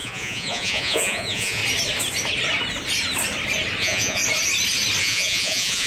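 Young chickens peeping in short, high, arching chirps, with low clucks repeating a few times a second through the middle. A denser high twittering of small cage birds swells from about halfway.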